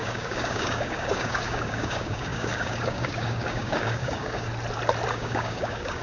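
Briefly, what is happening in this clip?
Small waves lapping and splashing against the lake shore, a steady wash of water with scattered small ticks, over a steady low hum.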